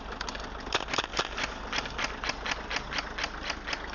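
Airsoft rifle firing a steady string of single shots, about four a second, starting about a second in, with a low vehicle engine idling underneath.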